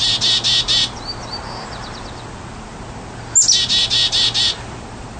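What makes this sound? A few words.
chickadee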